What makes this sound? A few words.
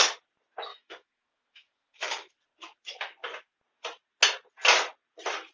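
tractor clutch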